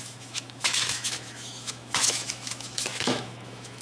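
Tarot deck being shuffled and handled, quiet, with a few light card snaps about a second apart.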